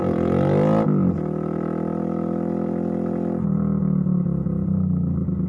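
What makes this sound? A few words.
motorcycle engine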